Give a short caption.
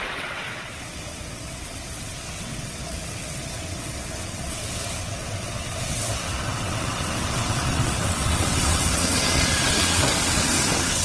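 A train running past on the rails.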